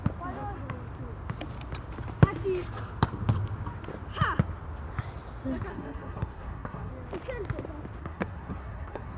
Krupp-Park, Berthold-Beitz-Boulevard, Essen, Deutschland - essen, thyssen-krupp park, soccer playground
Im neu eingerichteten Thyssen-Krupp Park an einem Ballspielplatz. Der Klang von fussballspielenden Kindern. Im Hintergrund Fahrzeuggeräusche.
Inside the new constructed Thyssen-Krupp park at a ball-playground. The sound of children playing soccer. In the distance motor traffic.
Projekt - Stadtklang//: Hörorte - topographic field recordings and social ambiences
Essen, Germany, 19 April, 15:30